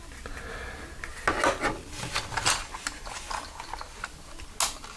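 Irregular plastic clicks and knocks as a small toy RC car is handled and turned over to reach the power switch on its underside.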